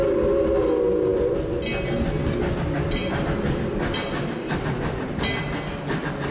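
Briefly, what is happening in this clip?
Tweetsie Railroad No. 190, a narrow-gauge steam locomotive, blowing its steam whistle, a chord of several notes, as the train pulls away.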